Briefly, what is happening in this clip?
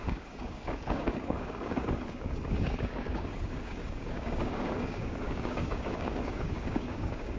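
Mountain bike ridden fast down a rough dirt trail: steady tyre rumble with a constant clatter of knocks and rattles as the bike hits bumps, and wind rushing over the camera microphone.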